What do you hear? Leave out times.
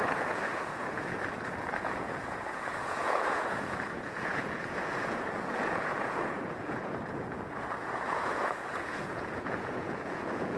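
Wind rushing over the microphone and skis sliding and scraping over packed, groomed snow during a downhill run, the rushing noise swelling and easing through the turns.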